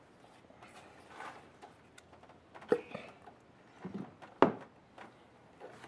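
Hands handling plastic ignition coils and their connectors on a Toyota Sienna engine: scattered light clicks and rustling, with two sharp knocks about three and four and a half seconds in.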